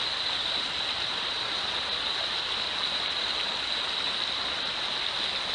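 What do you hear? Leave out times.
Shallow river riffle rushing steadily over rocks, with a steady high-pitched whine running through it.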